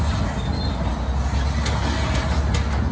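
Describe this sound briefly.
Diesel engine of heavy earth-moving equipment running under load.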